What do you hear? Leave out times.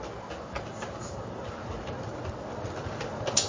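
LGB garden-railway model steam locomotive and coaches running along the track toward and past the listener, a steady rumble of motor and wheels growing a little louder, with a few sharp clicks.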